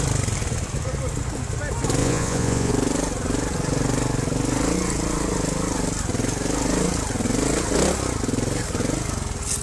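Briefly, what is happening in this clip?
Trials motorcycle engine running at low revs over rocks, the throttle opened and closed in short bursts so the pitch rises and falls.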